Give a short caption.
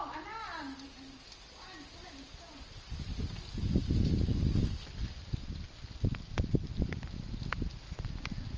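Wet snow falling with a steady patter and many scattered sharp ticks.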